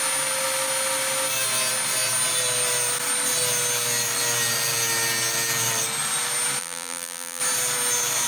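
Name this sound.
rotary tool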